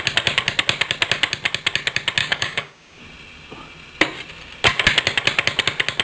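KitchenAid mini food chopper chopping onion and garlic: a rapid, even clatter of about ten clicks a second for about three seconds, then a single click about four seconds in, and a second run of the clatter for the last two seconds.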